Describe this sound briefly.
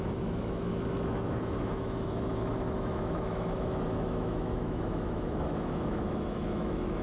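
Alfa Romeo Spider's twin-cam four-cylinder engine running at a steady cruise, with a nearly constant engine note over road and wind noise, heard from inside the car.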